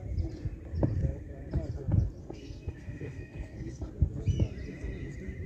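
Open-air cricket practice ambience: several sharp knocks, a high quavering call that steps down in pitch twice in the second half, and faint voices in the background.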